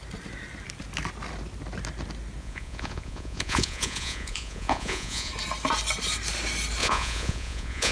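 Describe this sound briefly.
White-painted wooden rocker parts being handled and sorted, knocking and clacking lightly against each other now and then.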